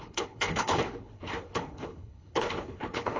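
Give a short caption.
Irregular runs of rapid clicking and clattering with knocks, from hand tools and the sheet-metal blower housing of a ducted air conditioner being dismantled.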